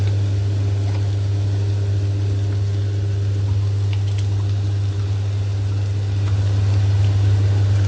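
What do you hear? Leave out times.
Minced lemongrass and sliced red chillies sizzling in hot oil in a non-stick frying pan, stir-fried with chopsticks that click and scrape against the pan in a few short clusters. A steady low hum sits beneath the sizzle.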